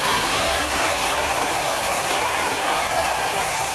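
Greater Anglia intercity train, a Class 90 electric locomotive with coaches, passing at speed close by. A steady, loud rush of wheels on rail and air, with a tone that slides slowly down as the coaches go by.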